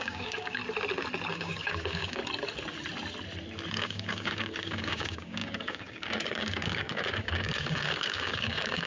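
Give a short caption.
Fertilizer granules pouring from a crinkling plastic bag into a bucket of water, with splashing and sloshing as the bag is tipped and shaken over the water.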